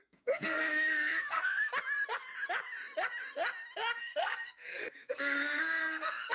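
Loud laughter in quick repeated bursts, about three a second, followed by a longer drawn-out laughing sound near the end.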